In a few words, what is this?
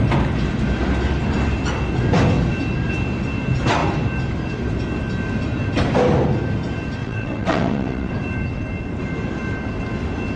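train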